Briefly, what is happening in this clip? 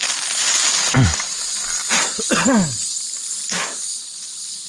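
Forest ambience with a steady high-pitched insect drone.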